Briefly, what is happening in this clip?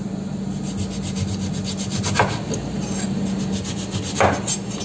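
Chef's knife slicing a lemon into rounds on a wooden cutting board. The blade rasps through the rind.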